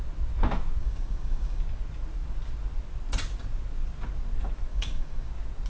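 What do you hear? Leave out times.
Plastic and metal pushchair parts being handled and fitted together: scattered sharp clicks and knocks as a wheel and fittings are worked by hand.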